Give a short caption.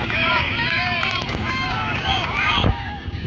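Several voices shouting and calling at once on an open soccer field, overlapping one another.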